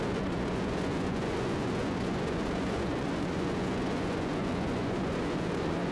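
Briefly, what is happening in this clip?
Honda Gold Wing motorcycle pulling away hard from a stop among other idling motorcycles.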